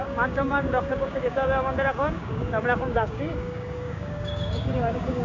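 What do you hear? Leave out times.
Voices talking over the rush of wind and road noise while riding on a motorbike.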